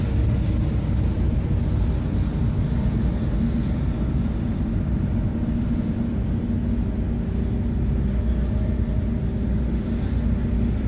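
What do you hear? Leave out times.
Steady low drone of a car ferry's engines while under way, heard from the open car deck, with a few steady hum tones in it.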